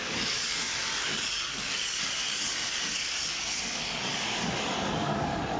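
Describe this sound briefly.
Steam locomotive, a Southern Railway S15 4-6-0, getting under way.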